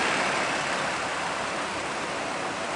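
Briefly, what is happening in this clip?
Four turboprop engines of a US Marine Corps Lockheed C-130 Hercules taxiing past: a loud, steady propeller drone with a whining tone.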